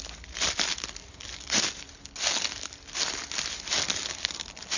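Dry leaves and brush crunching and rustling in irregular bursts, as someone moves and handles things in woodland undergrowth.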